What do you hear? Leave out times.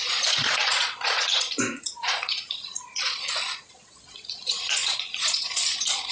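Hot oil sizzling and crackling in a kadai around a tempering of mustard seeds, curry leaves, asafoetida and fenugreek seeds.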